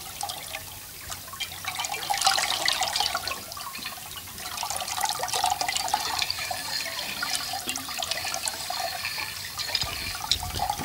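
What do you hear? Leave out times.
Water trickling and dripping from hands into basins, several at once, with scattered small clicks.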